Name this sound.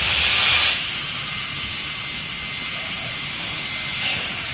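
steam locomotive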